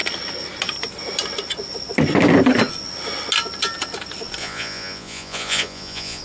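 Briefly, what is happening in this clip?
Short pieces of steel tubing and hand tools being handled on a workbench: scattered clinks and knocks with a few louder thumps, no power tool running. A steady high insect trill runs underneath.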